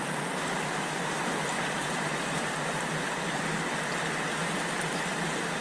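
Creek water running steadily, a continuous even rush.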